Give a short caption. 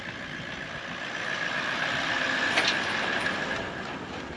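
A Toyota LandCruiser 79 series towing a caravan drives past on a dirt track.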